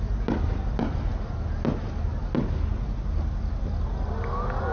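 Four sharp pops, each a second or less apart, from the small side-bursts on the rising tail of a Japanese aerial firework shell as it climbs, over a steady low rumble.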